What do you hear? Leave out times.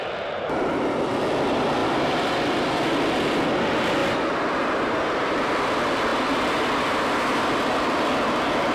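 AV-8B Harrier II jump jet hovering, its Rolls-Royce Pegasus vectored-thrust turbofan giving a loud, steady jet roar.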